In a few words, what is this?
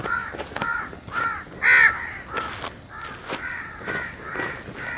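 crow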